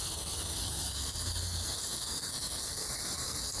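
Steady background hiss with a low hum underneath, and one sharp click shortly before the end.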